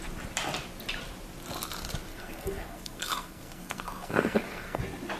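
A child biting into and chewing a piece of crispy, thinly sliced fried paddlefish, with faint, irregular crunches.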